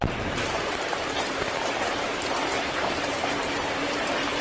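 Steady rushing hiss of heavy rain and floodwater runoff, with a brief thump just after the start.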